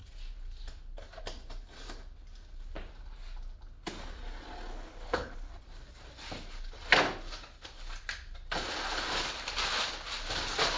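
Cardboard shipping box being opened by hand: scattered small taps and scrapes, one sharp knock a bit past halfway, then brown packing paper crinkling and rustling loudly in the last few seconds as it is pulled out of the box.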